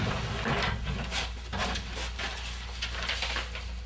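An old wooden wardrobe trunk being opened with a knock at the start, then a string of soft rustles and light knocks as its contents are handled.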